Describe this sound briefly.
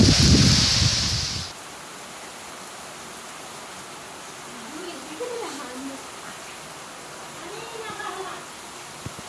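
Heavy storm rain pouring, with gusts of wind buffeting the microphone.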